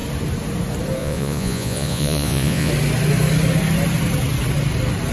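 City street traffic: a steady rumble of motor vehicles, with one engine passing close and loudest about three to four seconds in.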